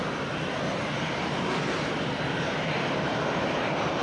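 Airbus A380's four turbofan engines at taxi power: a steady rushing jet noise that grows slightly louder near the end.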